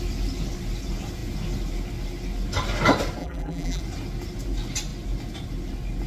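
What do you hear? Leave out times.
Kitchen cookware and utensils clinking and clattering.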